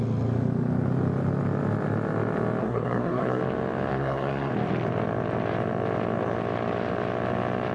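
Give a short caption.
Yamaha R15 V3's single-cylinder engine accelerating hard, its pitch climbing steadily as the bike speeds up, with wind and road noise.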